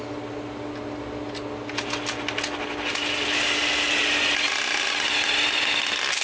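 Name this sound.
cordless driver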